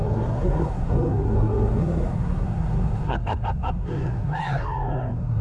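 Ducati Multistrada 1200's 1198 cc L-twin engine accelerating hard in first gear, its pitch rising, then dropping at an upshift to second about a second in and climbing again before settling to a steady cruise, with wind rush. A brief voice is heard near the end.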